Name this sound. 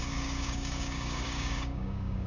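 welder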